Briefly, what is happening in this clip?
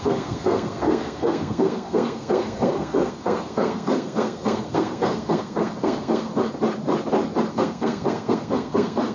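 Steam locomotive exhaust beats from BR Standard 9F no. 92214, a two-cylinder 2-10-0, pulling away from a station.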